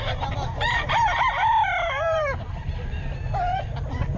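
Gamecocks crowing: one close rooster gives a long crow about a second in, lasting about a second and a half and falling in pitch at its end, with a shorter call near the end and other roosters calling around it over steady low background noise.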